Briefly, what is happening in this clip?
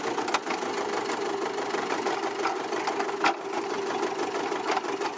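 Small hatchback's engine running steadily at low revs, idling and creeping along at walking pace.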